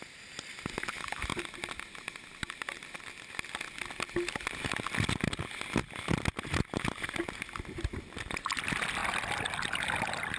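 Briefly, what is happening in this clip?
Waterfall water pouring and splashing directly onto the camera: a loud rushing hiss with irregular splattering hits and sloshing that swell and ease as the camera moves in and out of the flow.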